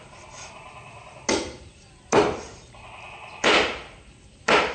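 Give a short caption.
A cleaver chopping cooked goose meat on a round wooden chopping block: about a dozen sharp chops at an irregular pace.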